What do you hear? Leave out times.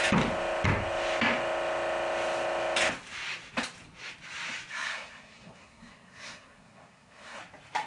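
Knocks on a plywood panel being fitted to a wall.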